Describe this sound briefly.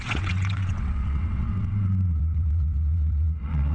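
Jet ski engine running and revving up and down as it skims across the water.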